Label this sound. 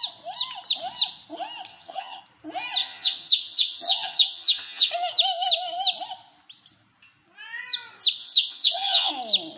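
chick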